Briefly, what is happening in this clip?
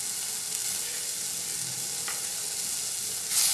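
Onion, tomato and chilli-powder masala sizzling in hot oil in a pan, with a utensil scraping and clicking against the pan as it is stirred.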